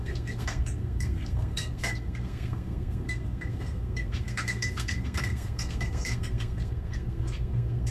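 Dachshund chewing raw chicken: irregular sharp, crunchy clicks, busiest about four and a half seconds in, over a low steady hum.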